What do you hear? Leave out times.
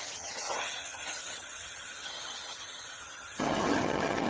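A bristle brush scrubbing a dirty TV circuit board wet with cleaning liquid, in quick scratchy strokes.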